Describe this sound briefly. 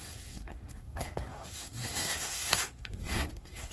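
Soft rustling and crinkling of paper as a Traveler's Notebook's paper inserts and a sticker sheet are handled and shifted, with small clicks and taps here and there.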